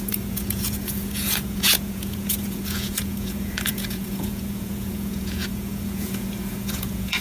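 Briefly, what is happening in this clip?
Scissors snipping paper.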